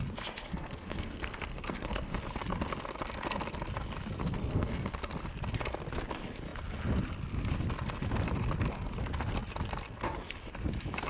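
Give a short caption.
YT Capra mountain bike riding fast down a dirt forest trail: a continuous low rumble of tyres and wind on the camera microphone, broken by frequent rattles and knocks as the bike hits bumps, roots and rocks.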